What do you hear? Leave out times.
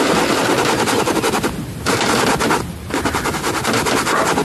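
Bristles of a filbert paintbrush scrubbing on canvas in rapid, short, scratchy strokes.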